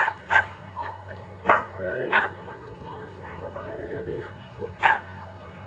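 A dog barking in short, sharp barks, five in all: two quick ones at the start, two more a little over a second later, and a last one near the end.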